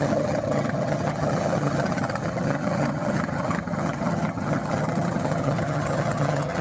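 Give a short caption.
Engines of several racing lawn tractors running together as the pack drives by, a loud, steady, wavering engine noise.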